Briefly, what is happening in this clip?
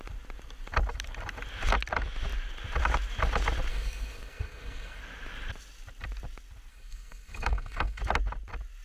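Mountain bike ridden fast down a wet trail: wind buffeting the camera microphone as a constant rumble, with tyre noise on wet dirt and many sharp knocks and rattles as the bike hits bumps and roots.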